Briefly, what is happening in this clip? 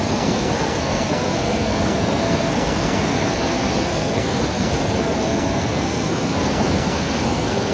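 Water rushing and churning through the sluices of a canal lock's mitre gates as the lock chamber drains, a steady, unbroken rush of turbulent water.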